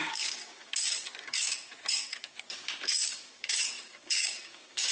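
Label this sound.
ratchet wrench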